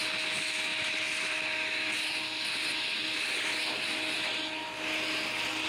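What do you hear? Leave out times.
Leaf blower running steadily, a motor hum with a strong rush of blowing air.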